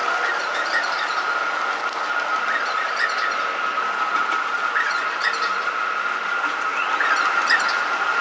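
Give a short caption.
Long subway-station escalator running: a steady high-pitched whine over a hiss, with short faint squeaks now and then.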